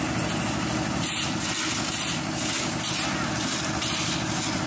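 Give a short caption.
Engine of a concrete mixer with hoist running steadily at a construction site.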